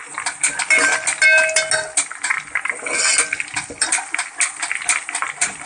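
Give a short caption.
A steel spoon stirring and scraping in a steel pot, knocking against its sides so the pot rings.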